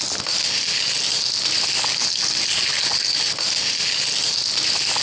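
Thick red onion slices sizzling in hot bacon fat in a frying pan: a steady high hiss scattered with small pops.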